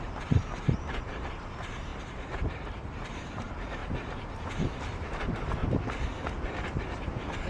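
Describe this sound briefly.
Steady low rumble of wind on the microphone of a handheld action camera carried on a run, with scattered soft thumps from footfalls and handling.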